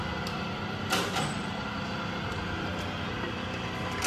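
A steady, low engine-like hum, with two sharp knocks: one about a second in and one near the end.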